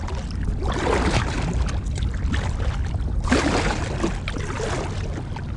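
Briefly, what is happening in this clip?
Kayak paddle strokes.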